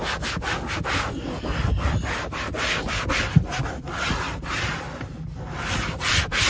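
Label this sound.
brush scrubbing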